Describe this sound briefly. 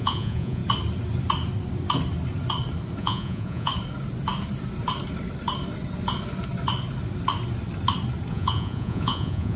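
Metronome beeping steadily at 100 beats a minute, pacing the pedal downstrokes for a 50 rpm cadence. Underneath runs a steady low whir from the Monark cycle ergometer being pedalled.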